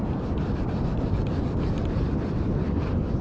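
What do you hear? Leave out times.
Long-handled metal sand scoop being pushed and scraped into beach sand, digging out a detector target. It makes a steady gritty scraping with scattered sharp ticks.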